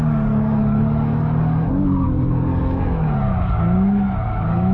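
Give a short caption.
Infiniti G35's 3.5-litre V6 revving hard through a drift run.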